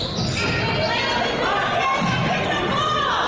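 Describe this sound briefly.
Basketball game in a gymnasium: a ball dribbling on the hardwood court, with short sneaker squeaks and the voices of players and crowd echoing through the hall.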